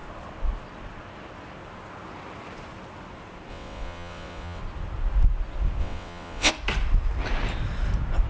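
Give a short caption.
A single compound bow shot.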